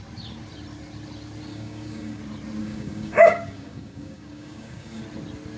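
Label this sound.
dog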